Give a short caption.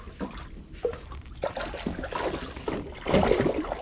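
A hooked catfish thrashing and splashing at the water's surface as it is brought alongside and lifted out.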